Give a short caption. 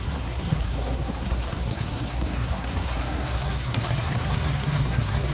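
Steady running and splashing water.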